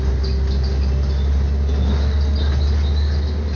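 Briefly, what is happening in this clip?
Scania K310UD double-decker bus engine pulling away and accelerating, heard from inside the bus.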